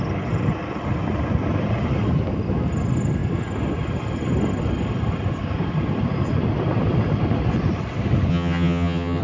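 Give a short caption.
Steady low rumble of a vehicle moving along a road, heard from on board.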